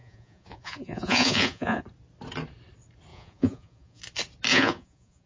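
Craft tools handled on a tabletop: a few short clicks, knocks and scuffs as a Distress ink pad and its plastic lid are set down and an ink blending tool is picked up. The loudest noises come about a second in and near the end, with a sharp click between them.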